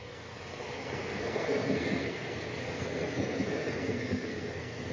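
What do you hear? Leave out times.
Push-pull passenger train passing close at speed.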